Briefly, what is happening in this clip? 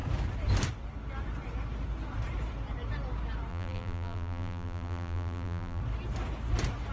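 A city bus's engine and cabin giving a steady low rumble as it drives through traffic, with a few sharp knocks or rattles.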